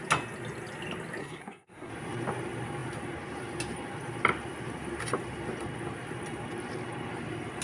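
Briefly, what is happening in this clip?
Flatbread frying in hot oil in a steel pot: a steady sizzle with scattered sharp clicks and pops.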